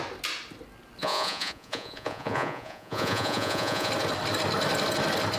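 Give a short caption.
Brother computerized sewing machine running a zigzag stitch through knit fabric. It starts and stops in several short runs.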